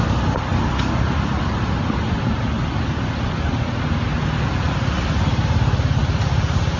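Steady low outdoor rumble with no clear source, with a single sharp click about half a second in.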